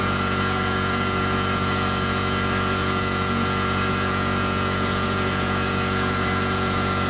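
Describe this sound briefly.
Gravity-feed spray gun hissing as it sprays primer onto car body panels, over a steady mechanical drone.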